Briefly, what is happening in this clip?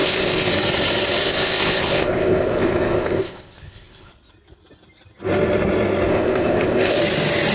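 Turning tool cutting a black walnut bowl blank spinning on a wood lathe.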